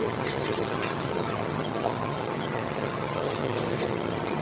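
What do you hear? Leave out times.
Kitchen knife cutting the seedy pulp out of tomato wedges: faint scraping with a few light, sharp ticks scattered through, over a steady low hiss.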